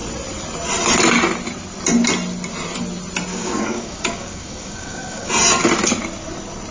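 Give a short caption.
Perforated metal skimmer (jhara) clinking and scraping against the kadhai as fried pakoras are scooped out of hot oil, in scattered clatters, some in quick clusters. Under it the frying oil sizzles steadily and more quietly.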